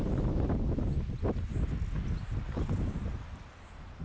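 Wind buffeting the microphone: loud, gusting low rumble that eases near the end.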